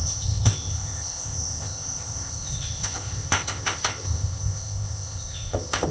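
A steady high-pitched insect drone, with a few light knocks on the wooden roof frame about three and a half and five and a half seconds in, over a low rumble.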